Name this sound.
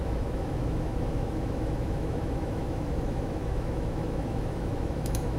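computer mouse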